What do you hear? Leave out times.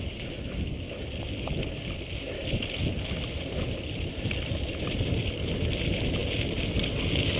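Mountain bike riding fast down a dirt forest trail.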